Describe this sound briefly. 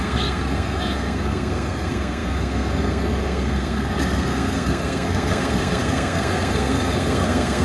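Kubota ER470 combine harvester running steadily while cutting rice, its diesel engine and threshing machinery giving a deep, even mechanical drone.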